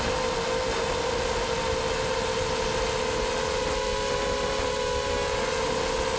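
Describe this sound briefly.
FPV miniquad's electric motors and propellers whining steadily in a chord of several close pitches over a rushing hiss.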